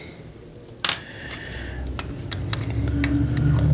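A sharp metallic clink with a short ring about a second in, as a thin metal pick meets a small aluminium tin or the bench. A few light clicks and low handling noise follow as the tin's aluminium screw lid is picked up and brought onto it.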